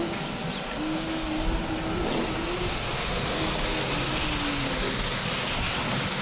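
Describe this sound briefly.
Compressed-air paint spray gun hissing steadily while spraying white paint.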